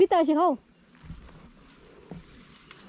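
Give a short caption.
Insects trilling in a steady, high-pitched, finely pulsing chorus.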